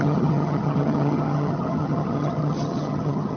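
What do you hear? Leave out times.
Steady engine and tyre rumble of a car heard from inside its cabin as it rolls along a country road.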